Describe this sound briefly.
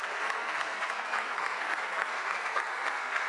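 Audience applauding: a steady, sustained round of clapping from a seated crowd.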